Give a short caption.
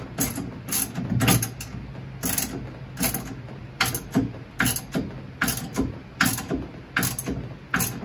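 Socket ratchet wrench being worked back and forth.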